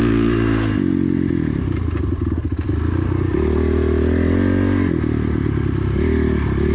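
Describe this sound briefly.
Dirt bike engine under way, its revs rising and falling over and over as the throttle is worked and the bike shifts through the gears.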